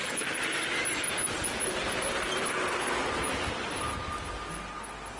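Street traffic going by: tyre and motor noise from scooters and cars that swells twice as vehicles pass, then eases.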